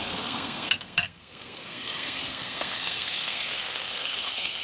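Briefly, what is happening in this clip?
Pieces of barracuda frying in hot oil in a pot over a charcoal fire: a steady sizzle.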